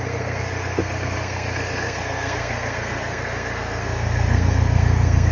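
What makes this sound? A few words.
van engine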